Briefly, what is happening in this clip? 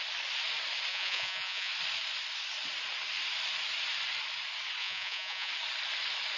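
Raw chicken mince sizzling loudly in hot ghee with onions in a large iron karahi, its water cooking off as it fries.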